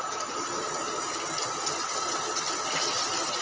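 Pan of thick cheese white sauce simmering on the stove: a steady low hiss and bubbling as it is stirred with a silicone spatula. The sound breaks off abruptly just before the end.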